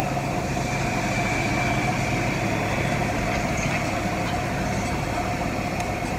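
Car engine idling, a steady low hum heard from inside the cabin.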